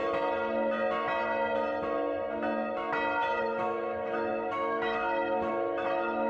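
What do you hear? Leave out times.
Several large bronze church bells swinging and ringing together in a full peal, their strikes overlapping in a steady, unbroken stream, heard close up in the belfry.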